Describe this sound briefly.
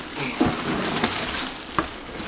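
Clear plastic bag crinkling as it is pulled off a small aquarium tank, with a few light knocks of the tank in between.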